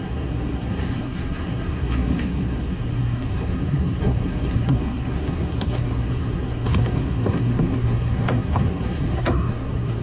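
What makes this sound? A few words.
cordless drill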